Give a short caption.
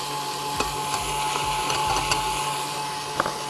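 KitchenAid Artisan stand mixer running steadily, its wire whisk beating cream cheese and cream with icing sugar until the cream stiffens.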